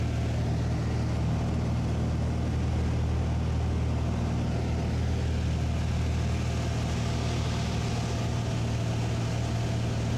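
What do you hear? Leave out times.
Cessna 172's piston engine and propeller droning steadily in flight, heard inside the cabin.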